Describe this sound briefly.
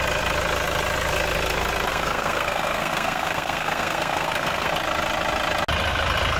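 A 2008 Hyundai Grand Starex's diesel engine idling steadily.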